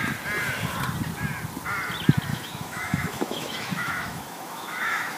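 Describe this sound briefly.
Crows cawing over and over, harsh calls following one another throughout.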